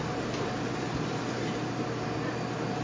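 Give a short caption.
Steady background din of a commercial kitchen: a constant hum and rumble of equipment.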